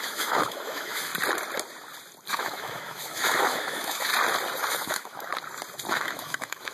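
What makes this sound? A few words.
splashing footsteps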